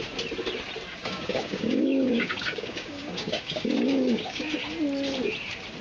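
Domestic pigeons cooing: a run of low, arched coos, the loudest about one and a half and three and a half seconds in, with short clicks between them.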